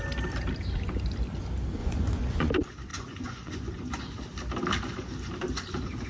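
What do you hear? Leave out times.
Water sloshing and splashing in a metal basin as duck eggs are scrubbed by hand with wet rice straw.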